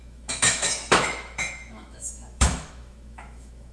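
Dishware clinking and knocking as it is taken out of a kitchen cabinet and set on the counter: a quick run of sharp clinks, then a heavier thump about two and a half seconds in as the cabinet door shuts.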